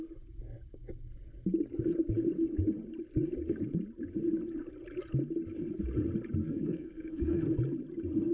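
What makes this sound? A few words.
water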